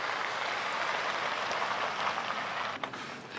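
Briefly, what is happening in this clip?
Chevrolet pickup truck rolling along a leaf-covered gravel track.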